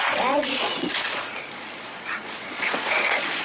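A short, high-pitched child's voice early on, then light clicks and rustling of trading cards and foil pack wrappers being handled.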